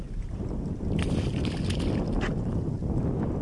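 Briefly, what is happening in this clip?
Wind buffeting the microphone in a steady low rumble, with a hooked fish thrashing and splashing at the water's surface beside the boat.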